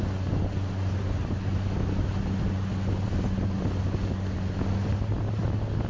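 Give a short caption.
Motorboat engine running at steady speed, its low hum stepping slightly up and down in pitch a few times, under wind buffeting the microphone and the rush of water.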